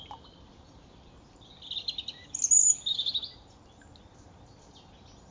Vironvay, France - Robin
A small robin is furious I am here, in its home, and it says me hardly.